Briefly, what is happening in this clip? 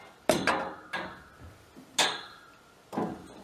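Irregular sharp knocks and clatters on the boat's ribbed deck, about six of them.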